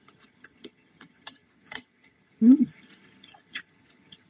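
Metal spoon clicking and scraping lightly against a ceramic plate as food is scooped up, a few scattered clinks. About two and a half seconds in comes one short voiced sound from the eater, the loudest thing here.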